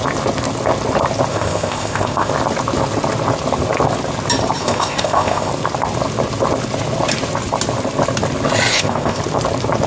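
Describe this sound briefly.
Fish and vegetable soup boiling in a stainless steel pot, a steady bubbling.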